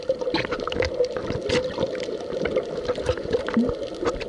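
Water gurgling and sloshing, heard underwater, with many small irregular clicks and crackles over a steady low hum.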